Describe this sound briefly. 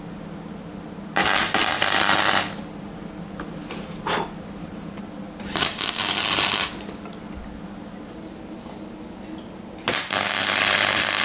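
Electric arc welding on a steel engine oil pickup tube.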